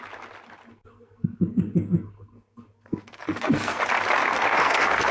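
A crowd's applause dying away, a couple of seconds of near quiet broken by a few short low knocks, then a large crowd's applause swelling up again about three and a half seconds in.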